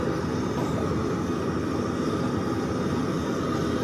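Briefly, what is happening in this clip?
Steady roar of a blowtorch flame burning.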